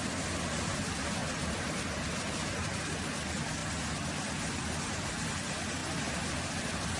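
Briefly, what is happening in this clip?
Muddy floodwater pouring and churning down a walled ramp into an underground entrance, a steady, loud rush of water with no breaks.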